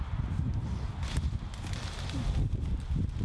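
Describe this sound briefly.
Wind buffeting the microphone in a heavy low rumble, with the crackling rustle of cassava stalks and leaves as a whole plant is pulled up and shaken.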